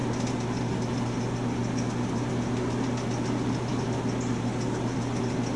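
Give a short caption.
Steady low mechanical hum, even throughout, with a few faint light clicks from a magnetic-tipped screwdriver and small screws being worked into a small-engine carburetor's throttle plate.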